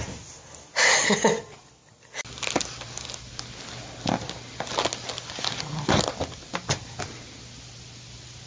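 A baby grabbing and handling a foil (mylar) birthday balloon: irregular crinkling and crackling of the foil for several seconds, dying away near the end as the balloon is let go. Before that, a thump and a short burst of voice as a toddler tips over backwards onto a carpeted floor.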